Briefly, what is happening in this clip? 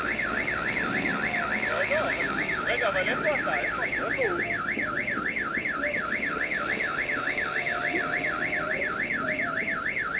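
Car alarm siren sounding a rapid, even up-and-down warble that repeats without a break.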